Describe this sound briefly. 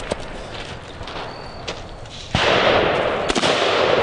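Rapid semi-automatic fire from AR-style carbines in quick strings, each shot echoing, with short pauses between strings. Occasional metallic pings of steel targets being hit.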